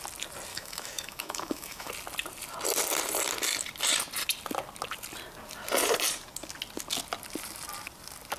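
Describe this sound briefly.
Boiled crawfish shells cracked and peeled by gloved hands and the meat eaten, close to a clip-on microphone.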